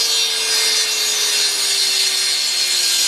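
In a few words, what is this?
circular saw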